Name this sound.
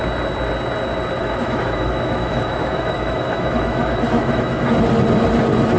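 lathe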